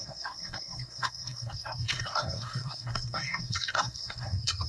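Close-up eating mouth sounds: wet lip smacks and clicks from licking fingers and chewing, scattered irregularly and sharpest about two and four seconds in. A steady high thin tone runs underneath.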